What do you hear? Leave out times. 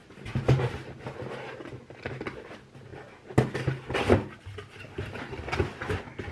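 Hands rummaging in a cardboard shipping box, with rustling of packing material and irregular knocks and clatters as hot sauce bottles are moved and lifted out.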